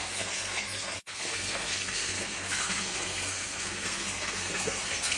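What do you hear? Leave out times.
Steady rush of running water in a fish holding tank, with light splashing as hands and a large fish move in the water, over a low steady hum.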